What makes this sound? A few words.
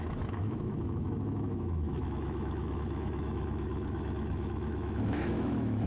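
car engine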